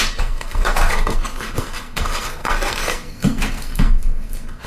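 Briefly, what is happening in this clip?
Cardboard trading-card box being opened and its foil packs taken out and set down: irregular crinkling, scraping and light knocks.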